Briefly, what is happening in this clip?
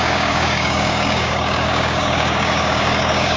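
Swaraj 855 FE tractor's three-cylinder diesel engine running steadily under load, working an 8-foot Param rotavator through the soil.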